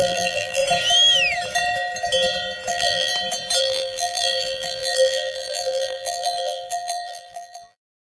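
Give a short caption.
Bells on a train of pack yaks clanking and ringing as the animals walk.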